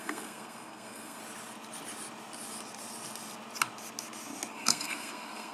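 Hands handling a pin-tumbler lock cylinder and fitting it into a small vise: faint rubbing and scraping with a few sharp clicks, the loudest a little after halfway.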